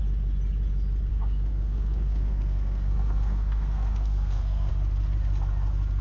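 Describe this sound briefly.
A vehicle's engine running steadily.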